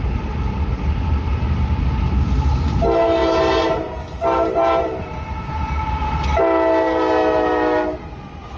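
Norfolk Southern diesel locomotive's air horn sounding a multi-note chord in blasts: one about two and a half seconds in, a shorter broken one, then a long blast that cuts off near the end. Before the horn, the approaching locomotive's engine gives a low rumble.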